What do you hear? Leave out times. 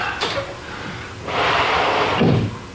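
A plastic gray water tank with its metal strut-channel framework knocking and thumping as it is shoved across a concrete floor and worked up under a travel trailer.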